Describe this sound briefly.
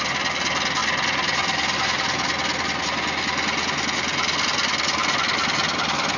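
KAI CC201 diesel-electric locomotive's engine running steadily as it hauls passenger coaches past, with a fine rapid clatter over the top.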